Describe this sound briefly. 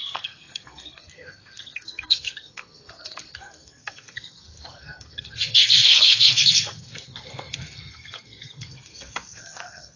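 Baya weavers chirping and chattering at a feeder.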